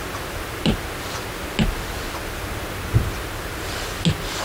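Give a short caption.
Stylus tip tapping and clicking on a tablet's glass screen while handwriting: about ten short, sharp clicks spaced irregularly, over near silence.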